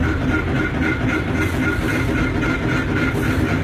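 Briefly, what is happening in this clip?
Small enclosed CNC wood-carving machine running, its spindle and axis motors carving a wooden workpiece with steady mechanical noise and a fast, even rattle.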